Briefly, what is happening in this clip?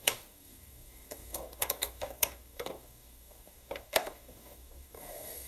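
Irregular clicks and light knocks of a hood-strut mounting bracket and its bolt being worked into place by hand, a few of them sharp and loud, with a couple of brief scrapes.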